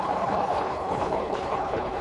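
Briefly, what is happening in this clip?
113 series electric train running at speed: a loud, steady rumble of MT54 traction motors and wheels on rail, with a steady low hum underneath.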